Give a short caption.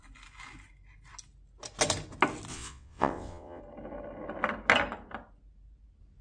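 Masking tape on a knife blade being worked by hand: a faint scraping as a craft knife trims it.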